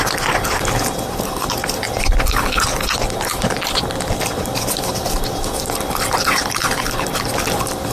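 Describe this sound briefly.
A corgi biting and chewing hand-fed raw meat, with irregular wet chewing and crunching. A couple of low knocks come through.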